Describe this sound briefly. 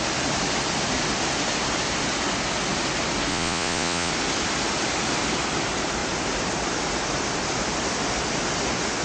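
Floodwater rushing across a wadi, a steady, even rush of water.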